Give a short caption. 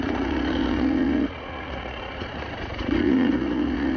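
2023 KTM 300 EXC two-stroke single-cylinder dirt bike engine under way, opening and closing the throttle in repeated short bursts.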